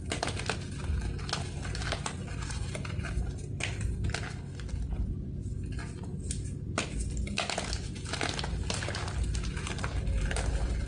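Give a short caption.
Compressed gym chalk squeezed and crumbled by hand: irregular soft crunches and crackles as the packed chalk breaks apart.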